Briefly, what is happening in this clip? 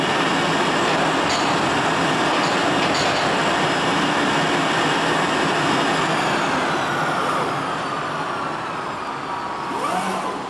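CNC oscillating knife cutting machine with punch tool running: a loud, steady whirring machine noise with several steady whining tones.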